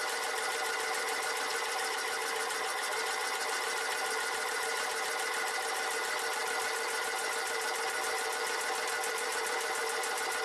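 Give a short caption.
Metal shaper running, its ram reciprocating as it planes steel vise jaws at 1 mm depth of cut, with a rhythmic mechanical clatter.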